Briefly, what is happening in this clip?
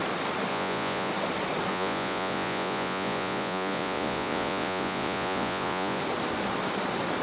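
Shallow mountain stream flowing over rocks: a steady, even rush of water.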